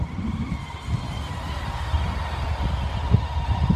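Honda ST touring motorcycle's V4 engine running at low revs as the bike rolls slowly up close.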